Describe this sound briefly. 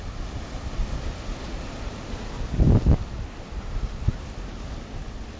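Shallow surf washing around rocks, with wind rumbling on the microphone in gusts.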